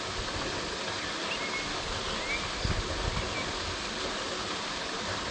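Steady rain falling on open canal water, an even hiss, with a few low thumps about halfway through.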